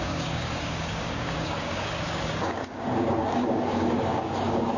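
Motor vehicle engine noise on a city street: a low engine hum, then, after a cut about three seconds in, a louder steady engine drone.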